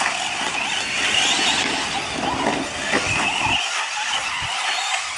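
Radio-controlled off-road trucks running on a dirt track. Their motors whine, rising and falling in pitch, over a haze of tyre and gravel noise. A few sharp knocks come about one and a half and two and a half seconds in as the trucks land jumps and bump over the mounds.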